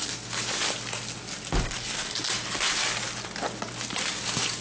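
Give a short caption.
White packaging wrap crinkling and rustling as it is pulled and unwound from a new leather handbag's strap and handle.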